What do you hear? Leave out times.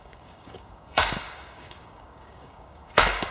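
Axe splitting logs on a chopping block.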